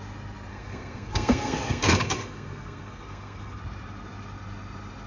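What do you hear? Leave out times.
Metal oven rack with a baking tray being slid out on its runners.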